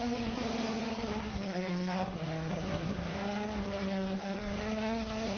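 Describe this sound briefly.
A DJI Phantom 2 quadcopter's four brushless motors and propellers humming loudly, heard from its own on-board camera.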